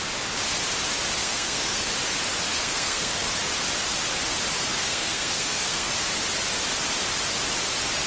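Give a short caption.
Steady white noise: an even, unbroken hiss, strongest in the high end, with no change in level.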